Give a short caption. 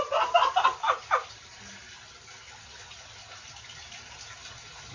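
Bathtub tap running, water pouring steadily into the tub.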